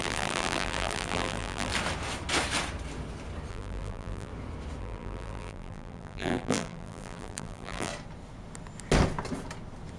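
A plastic Twister game mat being crumpled and gathered up by hand, crackling and rustling for about three seconds. Later come a few soft knocks and, near the end, one sharp loud knock.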